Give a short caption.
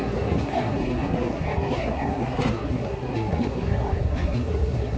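Freight train of covered car-carrier wagons rolling past close by: a steady loud rumble of wheels on rails, with sharp clicks now and then as the wheels cross rail joints.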